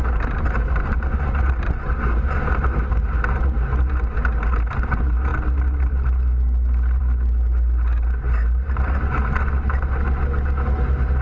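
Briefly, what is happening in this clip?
Off-road vehicle's engine running steadily while driving along a gravel trail, its pitch rising and falling a little with speed, over tyre and wind noise.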